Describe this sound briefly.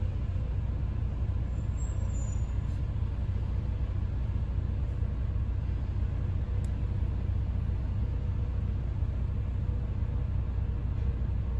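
Bus engine idling, a steady low rumble heard inside the passenger cabin while the bus stands still.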